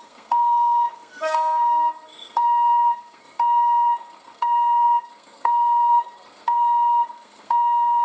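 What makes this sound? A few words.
level crossing alarm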